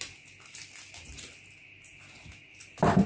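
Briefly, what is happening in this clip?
Paper pattern pieces and a roll of adhesive tape being handled on a cloth-covered table: a run of short rustles and crinkles.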